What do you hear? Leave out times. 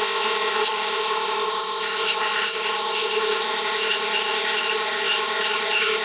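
Toro rental stump grinder's small gas engine running at a high, steady speed, a constant buzzing whine with a few faint knocks, while its toothed cutting wheel grinds the stump down into the soil.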